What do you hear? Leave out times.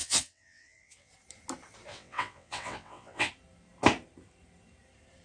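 Sharp clicks and knocks of hard objects.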